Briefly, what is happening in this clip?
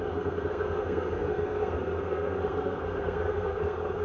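DJI Phantom quadcopter's motors and propellers buzzing steadily in flight, as picked up by its onboard camera, over a strong low rumble.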